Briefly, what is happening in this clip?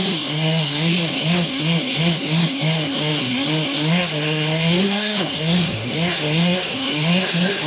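Large two-stroke chainsaw idling steadily.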